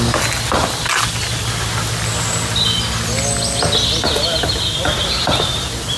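Birds chirping and warbling in the trees from about two and a half seconds in. Before that, a low steady hum stops just under half a second in, and a couple of sharp knocks follow.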